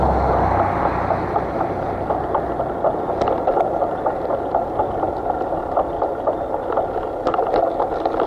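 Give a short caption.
Water rushing and gurgling along the hull of a small paddled boat, with many scattered clicks and knocks.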